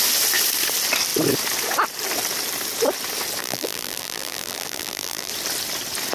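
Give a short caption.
Sliced onions sizzling as they fry in oil in a large black kadai, stirred with a steel ladle, frying down until they release their oil.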